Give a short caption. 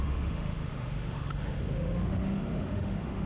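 City street traffic noise: a steady low rumble of vehicles and scooters.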